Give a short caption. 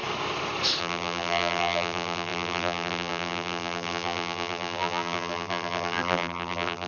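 Truck-mounted crane's engine running steadily while a pole is being raised, with people calling out over it.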